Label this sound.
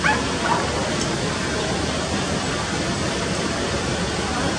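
dog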